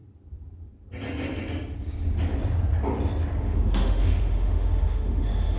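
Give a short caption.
A 1989 Schmitt + Sohn elevator car riding between floors, heard from inside the car.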